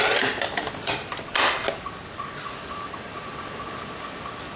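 Folding focusing hood on the back of a Graflex Speed Graphic being folded shut over the ground glass: a quick run of small clicks and knocks as its hinged panels fold down and snap closed, the sharpest about one and a half seconds in.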